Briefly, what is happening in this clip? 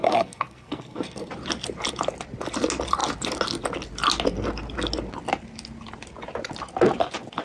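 Close-miked eating sounds: a long run of crunchy bites and chewing.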